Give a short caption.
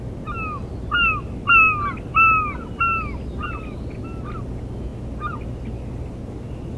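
A bird calling.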